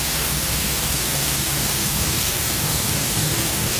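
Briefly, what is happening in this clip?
Steady hiss of TV-style white-noise static with a faint low hum underneath.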